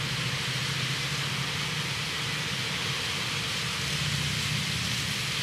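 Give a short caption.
Steady outdoor ambience: a soft, even hiss of a breeze through trees and tall grass, with a faint low rumble beneath.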